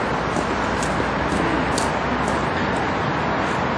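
Steady outdoor background noise, with a few faint light ticks about every half second.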